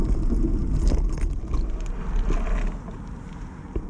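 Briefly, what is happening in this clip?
Wind buffeting the microphone of a camera riding on a moving bicycle, with tyre rumble and scattered rattles over a rough lane surface.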